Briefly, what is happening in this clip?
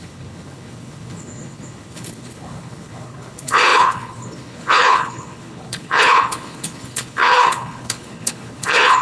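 Magpie calling.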